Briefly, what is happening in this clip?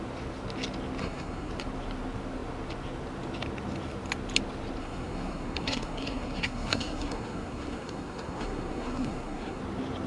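Small scalpel blade cutting and picking out a hole in a thin adhesive decal on a tachometer face: faint scattered clicks and scratches.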